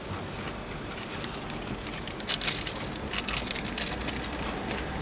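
Paper shop receipt crinkling as it is unfolded by hand: bursts of sharp crackles over a few seconds, over a steady low hum.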